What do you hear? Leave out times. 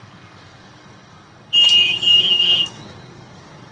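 Steel spoon clicking and scraping against a steel serving plate and a foil tray as chaat is served, over a low steady street background.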